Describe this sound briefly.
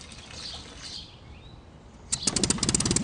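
Birds chirping in the background while wet cement slurry trickles from a toy mixer tank's spout.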